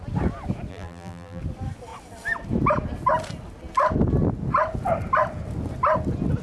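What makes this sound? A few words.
dog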